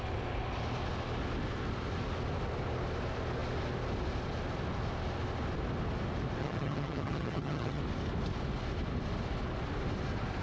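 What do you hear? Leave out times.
Sodi RX-8 270cc four-stroke kart engine running hard around the track, its pitch rising and falling with the throttle, under a steady rush of noise on the helmet-mounted microphone.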